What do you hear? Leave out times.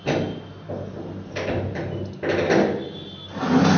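A run of knocks and scrapes.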